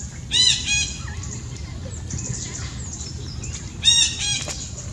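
Two short bursts of high-pitched animal calls, about half a second in and again about four seconds in. Each burst is a quick run of rising-then-falling notes.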